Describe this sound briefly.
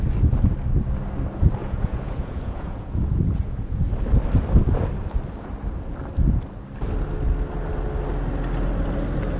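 Wind buffeting the camera microphone by the sea, with scattered knocks of handling.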